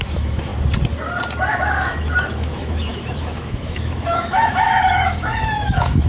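A rooster crowing twice, once about a second in and again, a little longer, about four seconds in, over a low background rumble.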